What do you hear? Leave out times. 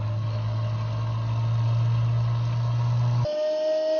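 Small bench drill press running while a small hole is drilled.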